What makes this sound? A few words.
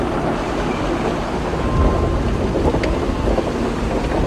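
stream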